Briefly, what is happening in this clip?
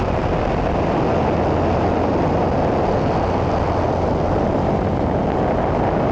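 Pitts S1S aerobatic biplane in flight: its engine and propeller running steadily at power, mixed with heavy wind rush on the wing-mounted microphone.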